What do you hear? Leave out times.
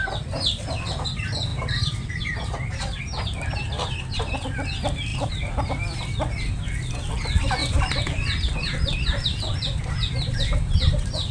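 Chickens calling, with a dense, rapid stream of short high peeps and clucks throughout.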